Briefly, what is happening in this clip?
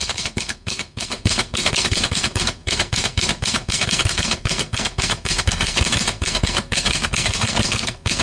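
Manual typewriter being typed on rapidly.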